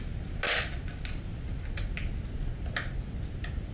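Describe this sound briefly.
Plastic snap-fit clips on the top case of an Acer Revo RL80 mini PC popping free as a plastic guitar plectrum pries along the edge.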